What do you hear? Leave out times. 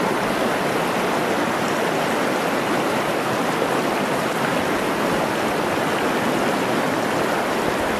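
Steady rush of a stream's fast water tumbling over rocks, even and unbroken throughout.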